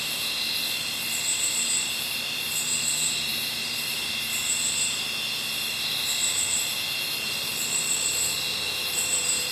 Costa Rica 1 Insects
ambiance, costa-rica, field-recording, insects, summer